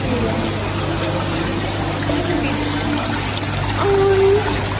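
Decorative indoor fountain: water trickling and splashing steadily over artificial rocks.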